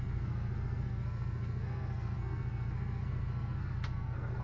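Motorbike engine idling steadily close to the microphone, with a single faint click about three and a half seconds in.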